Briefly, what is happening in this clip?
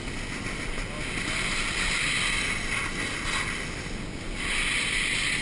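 Snowboard sliding over groomed snow.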